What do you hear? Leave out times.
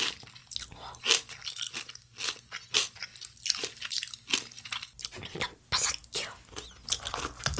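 Close-miked chewing of crispy flake cereal in milk.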